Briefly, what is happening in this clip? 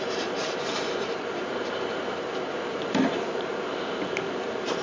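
Snap-off utility knife scoring a copper-clad circuit board blank along a straight edge: low scraping strokes with a few sharp clicks.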